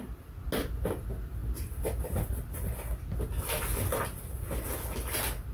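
Scattered small clicks and light knocks over a low steady hum, the sharpest about three-quarters of a second in and another strong one near the end.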